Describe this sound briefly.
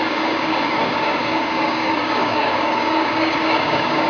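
Fan flanging machine running, its rollers turning a galvanized sheet-steel fan housing ring to form the flange.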